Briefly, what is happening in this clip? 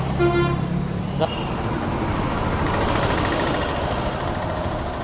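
Urban road traffic.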